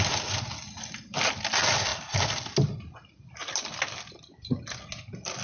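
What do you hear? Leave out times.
Plastic bag and snack wrappers crinkling and rustling close by, in irregular bursts.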